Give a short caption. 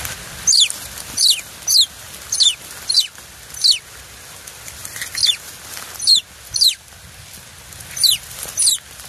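Baby monkey squeaking.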